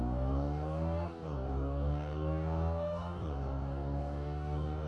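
Bajaj Pulsar NS200's single-cylinder engine, run through an aftermarket exhaust with its dB killer removed, accelerating hard at full throttle. The revs climb steadily in each gear, then the pitch drops sharply at upshifts about one and a half seconds in and again about three and a half seconds in, before rising once more.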